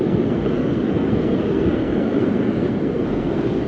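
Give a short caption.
Steady background noise from an open microphone on a video call, a low even hiss with no distinct events.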